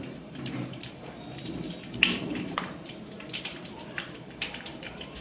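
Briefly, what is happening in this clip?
Ghee heating in hot mustard oil in a kadai, sizzling with scattered pops and crackles.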